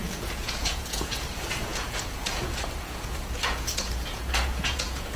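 Irregular small clicks and taps of pens writing on paper ballots on a tabletop, with some paper handling, over a low steady hum.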